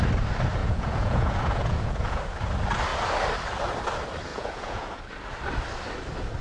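Wind rumbling and buffeting on a GoPro's microphone while skiing downhill, with the hiss of skis sliding on snow that grows louder about halfway through.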